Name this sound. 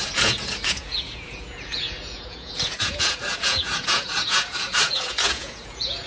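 hand saw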